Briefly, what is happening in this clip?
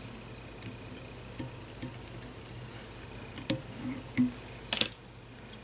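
A few faint, scattered clicks and ticks from a metal whip-finish tool and tying thread as the thread is whip-finished around the head of a fly in a vise, over a faint steady hum.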